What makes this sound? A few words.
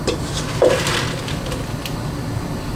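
cooking pot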